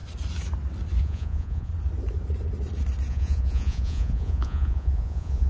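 A microfiber cloth being rubbed over an alloy wheel, wiping off buffing dust in soft, uneven scratchy strokes. A steady low rumble runs underneath.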